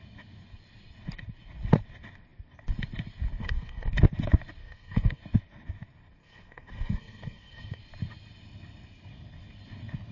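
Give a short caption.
A BMX bike ridden over concrete skatepark ramps: tyres rolling, with wind rumbling on a body-mounted camera's microphone, broken by several sharp knocks and clunks from the bike.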